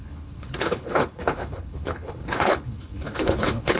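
A run of irregular light knocks and clicks, about eight in four seconds, over a low steady hum.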